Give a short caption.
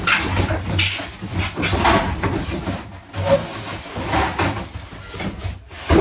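Cardboard packaging rustling and scraping, with many irregular knocks and bumps as a table saw and its metal frame are lifted out of the box and handled.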